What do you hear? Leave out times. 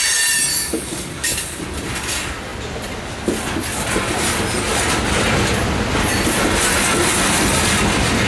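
Loaded coal hopper cars of a freight train rolling past close by: a loud, steady rumble and clatter of steel wheels on the rails.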